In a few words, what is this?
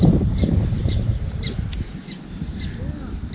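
prairie dog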